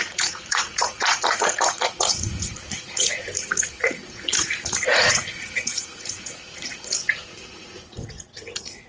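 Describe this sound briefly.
Water from a tap splashing irregularly into an Armitage Shanks Portman ceramic sink as a hand is held and moved under the flow.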